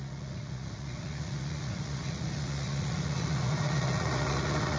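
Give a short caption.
CN SD75I diesel-electric locomotive, with its 16-cylinder EMD 710 engine, approaching and passing at track speed at the head of a freight train.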